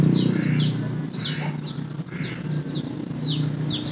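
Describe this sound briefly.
Birds chirping rapidly and continuously.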